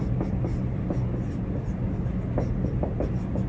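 Marker writing on a whiteboard: a run of short, faint strokes as words are written out.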